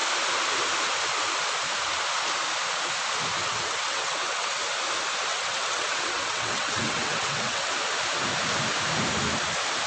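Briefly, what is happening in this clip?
Heavy rain falling steadily on trees and garden plants, with water pouring off a roof's edge.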